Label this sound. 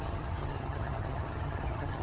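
locomotive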